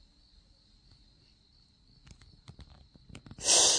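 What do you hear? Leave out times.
Crickets trilling steadily at a high pitch over faint rustling and crackling in the brush.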